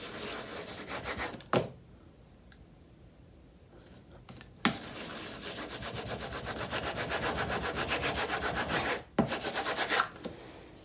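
A disc baren with a nubbed face rubbed briskly over paper on an inked polystyrene plate, pulling a hand-burnished relief print. It makes a dry scratchy rubbing in two spells: a short one at the start, then a louder run of rapid even strokes from about four and a half seconds in, ending in a brief final flurry.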